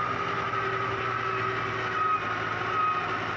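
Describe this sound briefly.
A 640 tractor's diesel engine running steadily at about 1800 rpm while it drives a rotavator tilling the soil, with a steady mechanical whine over the engine note.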